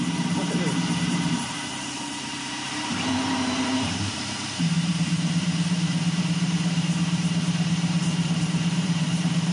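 MR-1 CNC gantry mill slotting aluminum with an eighth-inch two-flute end mill at 8,000 RPM under mist coolant: a steady cutting sound that drops away about one and a half seconds in. A quieter, changing whir follows as the head moves to a new position, and the steady cutting sound comes back abruptly near the five-second mark and holds.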